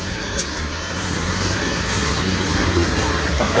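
City street traffic: a steady low engine rumble from passing road vehicles, growing louder over the few seconds.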